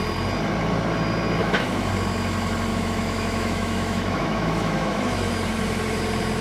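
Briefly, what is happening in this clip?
Isuzu diesel engine of a 3-ton forklift running steadily, its note shifting several times as the hydraulics work the bale clamp arms. A few sharp clunks.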